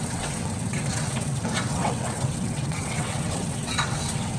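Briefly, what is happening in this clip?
Chicken curry simmering and sizzling in a non-stick pot as a wooden spatula stirs it, with a steady sizzle and scattered scrapes and taps of the spatula against the pot.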